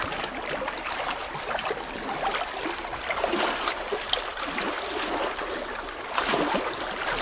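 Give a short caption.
Loch water lapping and trickling against a stony shore: a steady, rippling wash that swells and eases slightly.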